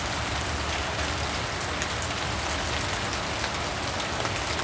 Soundscapes > Urban
You can hear light to moderate rain. Recorded in the city of Munich, in a garden. The microphone was placed in a wooden garden house, with the door open for the recording. Near the garden house, there was a tree with many leaves on which the rain was falling. Occasionally, you can hear birds chirping and public transportation, but very subtly. The main sound is the rain.